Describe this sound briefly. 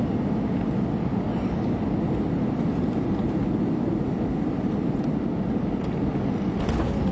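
Airbus A321 cabin noise heard from a window seat over the wing during landing: a steady rush of engines and airflow.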